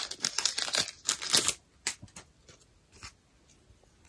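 Plastic wrapper of a baseball card pack being torn open and crinkled for about the first second and a half, followed by a few faint ticks and rustles as the cards are handled.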